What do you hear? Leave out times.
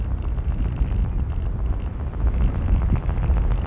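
Airflow buffeting the microphone of a small camera mounted on a Multiplex Easy Star RC foam plane in flight: a steady, loud low rumble of wind noise, with a faint higher whine that comes and goes.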